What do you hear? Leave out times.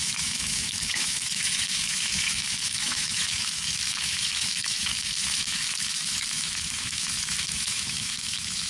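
Car tyres hissing on a wet, slushy road, with a low rumble underneath and a steady crackle of spray.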